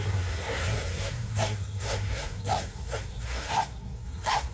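FPV quadcopter's brushless motors and propellers spooling up with a rising whine as it takes off, then a string of quick throttle punches, each a short rising-and-falling whine with a whoosh of prop wash.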